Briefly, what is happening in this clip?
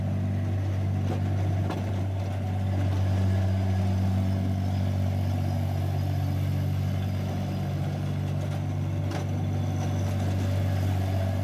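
Kubota D1105 three-cylinder diesel engine of a 2016 Jacobsen AR3 rotary mower running at a steady speed, with a few brief clicks.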